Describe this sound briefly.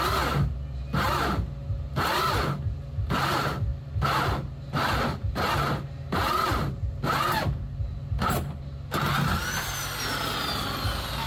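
Power drill driving a hole saw into the boat's dash panel.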